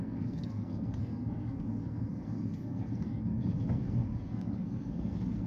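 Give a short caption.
Car driving on a paved road, heard from inside the cabin.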